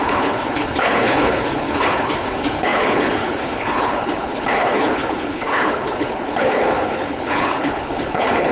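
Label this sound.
pile driver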